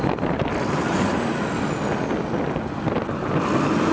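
Tractor diesel engine idling steadily, with its exhaust being sampled by a gas-analyser probe for an emissions check.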